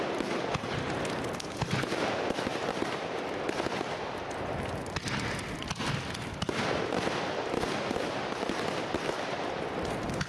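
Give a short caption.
Professional firework display firing continuously: aerial shells launching and bursting in a dense, rapid run of bangs and crackle.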